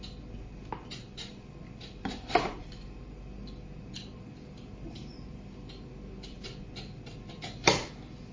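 A vegetable peeler scraping a carrot and kitchen scissors snipping a hot dog: a scatter of light clicks and scrapes, with a louder knock nearly two and a half seconds in and a sharper, louder one near the end.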